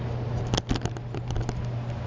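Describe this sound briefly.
Steady low hum, with a few sharp clicks and knocks from the phone being handled and swung around.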